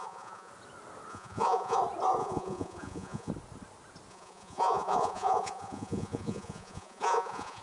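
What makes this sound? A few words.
dog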